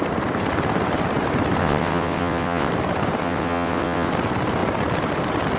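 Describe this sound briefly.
UH-60 Black Hawk helicopter in flight, heard from aboard: a steady, loud noise of rotors and twin turboshaft engines.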